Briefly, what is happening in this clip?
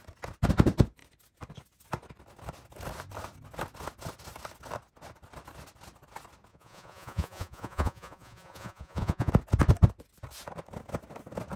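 Thin slotted wooden pieces clicking, knocking and scraping against each other as they are wiggled, jiggled and tapped down into their interlocking slots. The knocks come irregularly.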